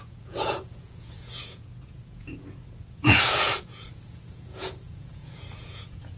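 A man breathing hard through slow push-ups: one forceful exhale a little over three seconds in, with softer breaths between. The breaths fall about four seconds apart, in time with the reps.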